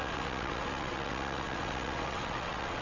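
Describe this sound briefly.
Heavy diesel engine of a rough terrain container handler running steadily under load as it lifts a helicopter hulk on slings.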